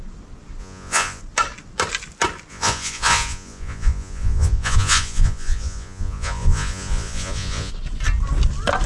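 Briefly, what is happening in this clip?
A steel masonry tool striking a hollow concrete block.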